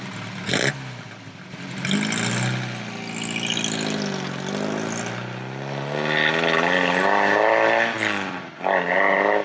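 Alfa Romeo 1900 C Super Sprint Zagato's twin-cam four-cylinder engine being driven hard: a short sharp burst about half a second in, then the engine note rises and falls. It climbs steadily to its loudest, drops abruptly about seven and a half seconds in, and climbs again near the end.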